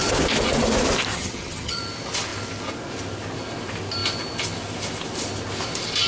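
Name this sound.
parrot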